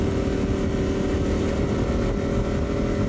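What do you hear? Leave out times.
2021 Yamaha Tenere 700's 689 cc parallel-twin engine running under steady throttle while riding.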